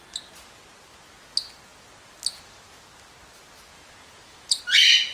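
Newly hatched cockatiel chick peeping: a few short, high cheeps about a second apart, then a louder, longer cheep rising in pitch near the end.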